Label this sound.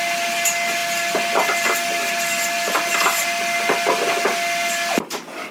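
impact driver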